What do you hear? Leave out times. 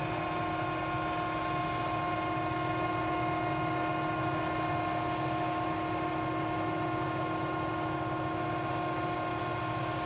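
Claas Jaguar 970 forage harvester with its V8 engine working under load while chopping sorghum, giving a steady whine of several held tones over a low rumble. An accompanying tractor pulling the forage trailer runs in the mix.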